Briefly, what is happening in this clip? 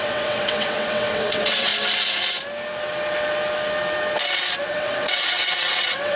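Wire-feed welder tack-welding steel square tubing.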